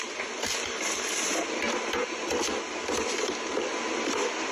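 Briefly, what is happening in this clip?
Close handling of food packaging and plastic containers: crinkling and rustling wrappers with quick clicks and knocks of trays and clear acrylic bins being set down.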